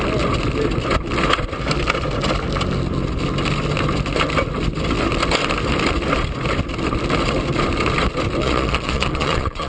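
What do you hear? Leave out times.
EZGO golf cart driving over a rough woodland trail: a steady noisy rumble with many knocks and rattles over the bumps, and a low hum that comes and goes.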